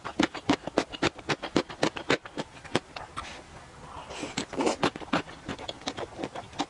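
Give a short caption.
Close-miked chewing of beef tripe and crunchy gongcai stems in spicy hotpot broth.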